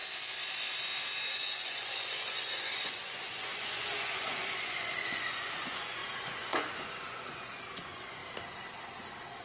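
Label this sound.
machine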